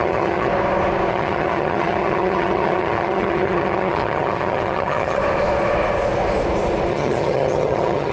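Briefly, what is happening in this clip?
Subway train running steadily through a tunnel, heard from inside the carriage: a continuous rumble of wheels and motors with a steady hum over it.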